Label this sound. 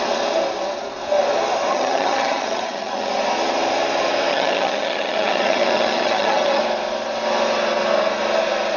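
tractor engine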